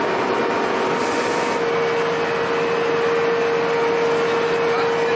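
Steady mechanical noise with a constant hum from fire engines' engines and pumps running, with a brief higher hiss about a second in.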